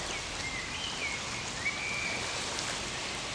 Am Molenkopf, Köln, Deutschland - walking the dog
In the Cranach Wäldchen near the shore of the Rhein, people talking, dog plays in the water, barking, wind in the trees.